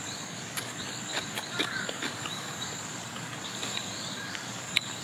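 Small birds chirping in quick repeated notes over a steady high buzz, with short sharp clicks scattered through.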